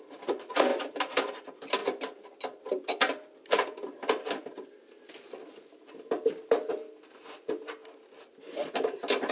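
Steel spanner wrench clinking and scraping against the lugs of a sink basket-strainer locknut as it is fitted and turned: a run of irregular metal knocks and taps, each with a short ring.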